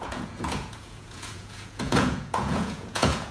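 Hands opening and handling a plastic food container of frozen melon pieces: a few irregular plastic knocks and rustles.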